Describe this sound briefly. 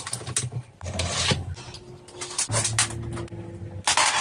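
Scattered handling noises of measuring up: a steel tape measure drawn out and let back, with scrapes, clicks and short tearing and rustling sounds.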